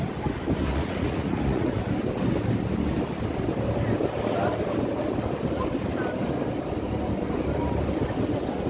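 Steady wind buffeting the microphone on the open deck of a moving river cruise boat, over the boat's engine and the rush of water along the hull.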